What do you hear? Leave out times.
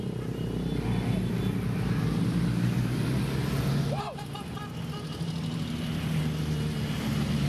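A procession of motorcycles riding past one after another, engines rising and falling as each goes by, giving way to a stream of motor scooters.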